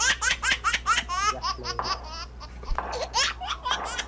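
A baby's high-pitched giggling laughter in quick bursts, several a second, with a few rising squeals near the end.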